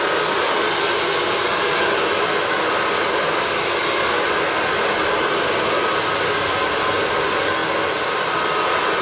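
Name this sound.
hair dryer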